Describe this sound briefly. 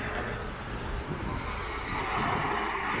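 Road traffic: a low rumble with a vehicle passing.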